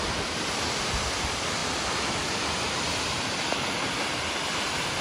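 Steady, even rushing hiss of a tall waterfall heard from high above at the clifftop.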